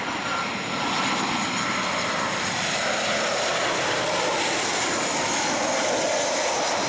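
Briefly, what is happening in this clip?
Boeing 737-800's CFM56-7B jet engines on landing approach, passing close.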